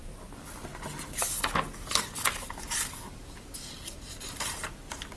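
Paper pages of a picture book being turned and handled: a string of crisp rustles and flaps, loudest between about one and two seconds in and again near the end.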